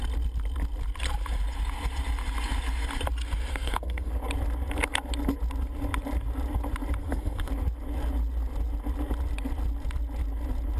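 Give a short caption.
Wind buffeting a helmet camera's microphone on a cyclocross bike at race speed, over the steady rumble of knobby tyres on wet grass and the clicks and rattle of the bike over the bumpy course.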